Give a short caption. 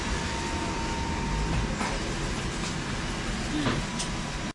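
Steady air-handling noise in an airliner boarding bridge with a faint steady whistle.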